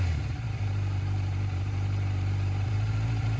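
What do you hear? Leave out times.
Kawasaki Z900 inline-four idling through an Arrow Pro Race titanium slip-on exhaust with its dB-killer insert still fitted.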